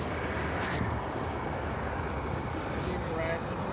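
Steady outdoor traffic noise with a low rumble, and a faint voice briefly near the end.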